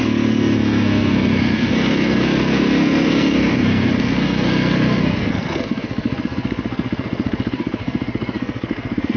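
Motorcycle engine running steadily, then dropping to idle about five and a half seconds in, with a fast, even pulsing.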